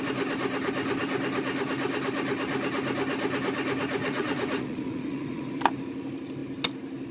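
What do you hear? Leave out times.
Engine of a 1984 Nissan 720 pickup running steadily as it warms up after a cold start.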